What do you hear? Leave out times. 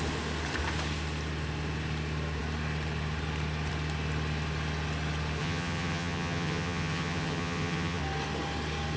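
Farm tractor engine running steadily under load while a rotary puddling harrow churns a flooded rice paddy.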